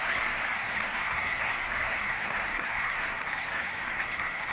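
Audience applauding steadily, a dense clatter of many hands that eases slightly near the end.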